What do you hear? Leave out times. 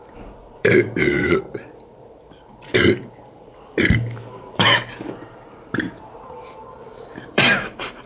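Men belching repeatedly after gulping carbonated Coca-Cola: a series of short, separate burps, about eight in all, with gaps of quiet between them.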